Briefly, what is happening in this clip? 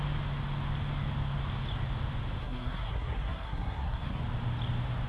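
Diesel-electric freight locomotives approaching slowly: a steady engine drone with a low hum that shifts slightly in pitch, over a constant rushing noise.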